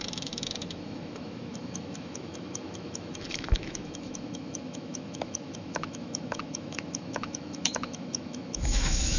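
Clock timer of a time bomb ticking steadily, about four ticks a second, with a few louder clicks among the ticks. About eight and a half seconds in, a loud rushing noise swells up over it.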